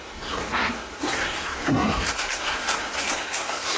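A man's short groans, the clearest about two seconds in, followed by a run of sharp clicks and rattles near the end as a louvered wooden door is opened.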